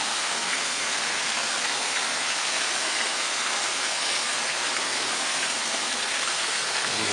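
Thin waterfall dropping about 40 feet down a ledged rock face into the mouth of a cave, its falling water splashing and pattering in a steady, even hiss.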